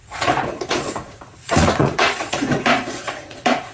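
Small metal lamp parts and hand tools being handled while a lamp socket and its ring are fitted onto the wire: a brief rustle, then a run of sharp clicks and clinks from about two seconds in.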